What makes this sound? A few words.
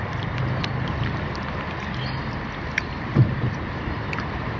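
outboard motor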